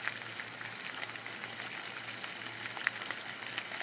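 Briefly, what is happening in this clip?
Two eggs frying sunny-side up in a pan: a steady high sizzle with small pops scattered throughout and two louder pops in the later part.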